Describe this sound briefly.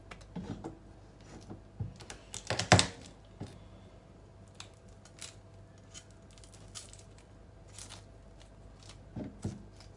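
Kitchen knife knocking and clicking on a wooden cutting board as garlic cloves are peeled and cut.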